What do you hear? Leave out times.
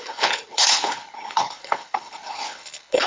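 Soldering iron and spring-loaded desoldering pump being handled over a circuit board.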